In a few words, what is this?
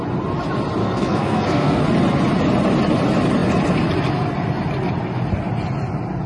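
roller coaster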